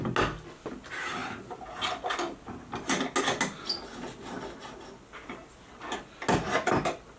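Irregular metal clicks, knocks and scrapes from a guidescope being handled in its mounting rings while a thumbscrew that was blocking it is worked loose, with a cluster of sharper knocks about three seconds in and again near the end.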